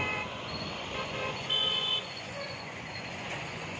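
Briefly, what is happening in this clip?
Road traffic with several short horn toots.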